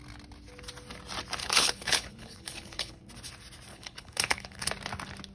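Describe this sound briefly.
Paper banknotes and a clear plastic binder pouch rustling and crinkling as cash is handled and stuffed in, with sharp crackles throughout.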